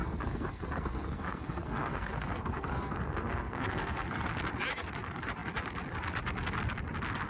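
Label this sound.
wind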